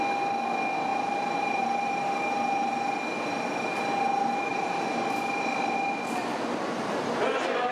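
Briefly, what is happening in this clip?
N700-series Shinkansen train pulling out along the platform.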